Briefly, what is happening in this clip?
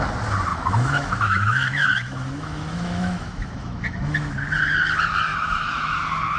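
BMW E30 being drifted: its engine revs climb and fall again and again as the car slides, with the tyres squealing in repeated bursts.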